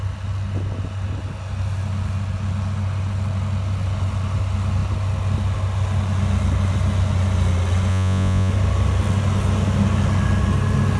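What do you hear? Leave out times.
A 140 hp tractor engine pulling steadily at about 1400 rpm, driving a Major Cyclone rear-mounted rotary (sickle) mulcher through a 1000 rpm PTO as it cuts rushes and grass. There is a steady low engine hum with a rougher cutting noise over it, growing steadily louder.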